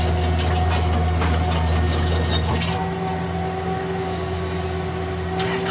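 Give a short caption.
Diesel engines running steadily, with stretches of rubble clatter and scraping.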